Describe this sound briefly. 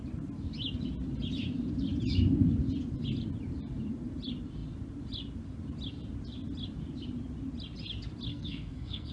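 Small birds chirping faintly.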